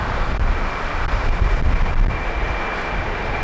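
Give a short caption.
Boeing 747-400F freighter's four jet engines at takeoff power as it lifts off and climbs overhead.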